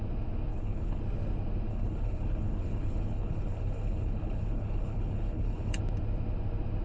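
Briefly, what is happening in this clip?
A car driving in the rain.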